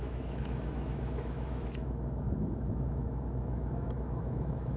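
Boat engine running at a steady low drone, with water and wind noise over it.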